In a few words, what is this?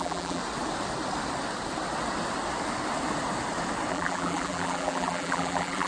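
river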